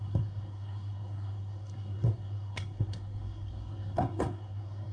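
A plastic rice paddle scrapes and knocks cooked rice out of a rice-cooker pot into a cooking pot. There are several short sharp knocks, the loudest two close together about four seconds in, over a steady low hum.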